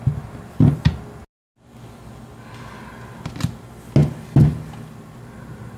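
A rifle scope being handled and set down on a cutting mat, knocking against it: a few sharp knocks near the start and another group about three and a half to four and a half seconds in, the last two the loudest. A brief dead gap falls between the two groups.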